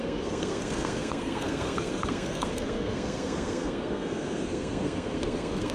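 Steady rush of fast, high river water churning below a dam, with a few faint light ticks in the first half.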